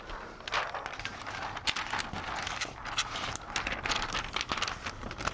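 Thin plastic window tint film rustling and crackling irregularly as it is handled and laid onto wet car window glass.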